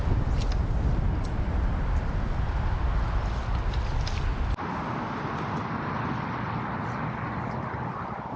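Wind buffeting an outdoor microphone: a heavy, uneven low rumble with a few faint clicks, which changes about halfway through to a softer steady rush of wind and water that slowly fades.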